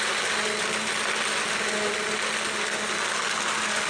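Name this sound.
vacuum cleaner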